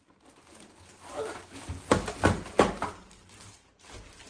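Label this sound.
shopping bag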